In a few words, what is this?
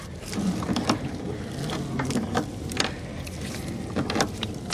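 boat engine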